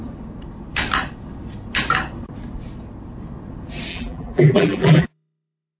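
A few sharp plastic clicks, about a second apart and then a quick cluster of three near the end, as keys on a handheld wireless remote are pressed while it is being paired to a mini WiFi smart switch, whose relay switches the bulb on.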